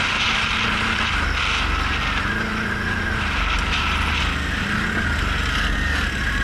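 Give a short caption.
ATV engine running while riding a trail.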